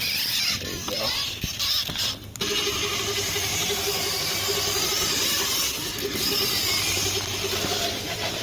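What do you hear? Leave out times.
Electric drive motors and gears of RC rock crawlers whining as they climb rock.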